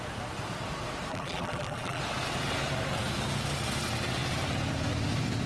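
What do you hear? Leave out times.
Motorcade vehicle engines approaching.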